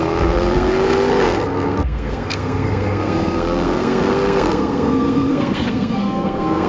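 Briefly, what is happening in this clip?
2021 Ram 1500 TRX's 6.2-litre supercharged HEMI V8 accelerating hard through the gears.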